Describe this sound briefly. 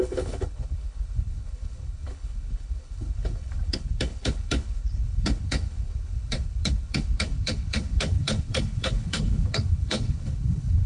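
Bamboo being worked by hand: a quick run of sharp clicks and taps.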